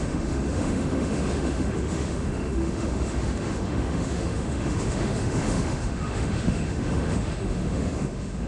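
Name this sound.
freight train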